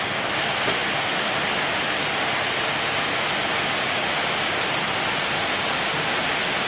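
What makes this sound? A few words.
cockpit noise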